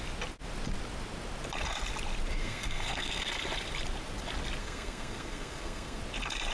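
A hooked tuna splashing at the surface beside a kayak's hull as it is drawn in on the line. The splashing comes in three short bursts, the strongest about three seconds in.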